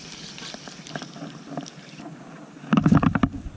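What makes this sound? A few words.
camera handling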